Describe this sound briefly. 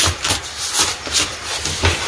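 Paper bills and a plastic binder pocket being handled, making quiet rustles and a few scattered short crinkles and clicks.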